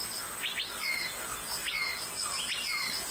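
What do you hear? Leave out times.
Minivet call notes.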